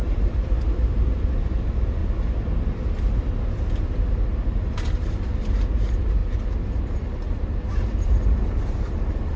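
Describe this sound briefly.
Steady low engine and tyre rumble heard from inside the cabin of a jumbo-taxi van driving on the road.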